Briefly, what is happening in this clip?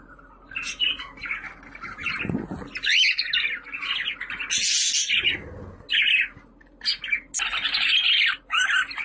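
Budgerigar warbling and chattering: a fast, jumbled stream of chirps, clicks and squawky notes in long bouts, broken by a couple of short pauses.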